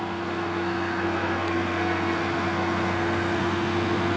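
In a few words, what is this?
truck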